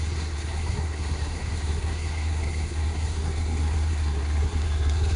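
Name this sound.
motorcycle engine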